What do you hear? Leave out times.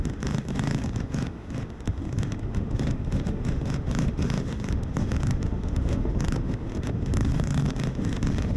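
Street traffic noise with wind buffeting the microphone, full of low rumble and sharp knocks.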